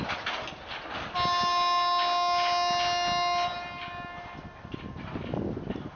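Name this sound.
train horn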